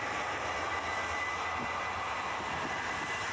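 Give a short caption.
An airliner's engines running loud and steady as it passes.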